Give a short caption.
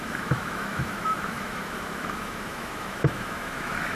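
Motorcycle running while riding, a steady engine and road noise.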